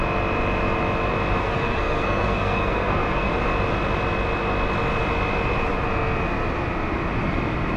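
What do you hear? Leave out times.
Honda CRF250L single-cylinder motorcycle engine, fitted with a PowerBox exhaust header, running under way, its pitch rising and falling with throttle and gear changes. Wind rushes over the microphone.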